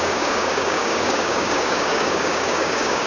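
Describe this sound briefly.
Shallow, rocky stream rushing steadily over and around boulders in small rapids.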